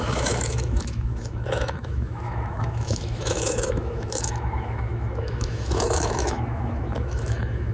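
High-heeled platform sandals stepping on a concrete sidewalk: irregular clicks and scuffs of heels and platform soles, with a steady low rumble underneath.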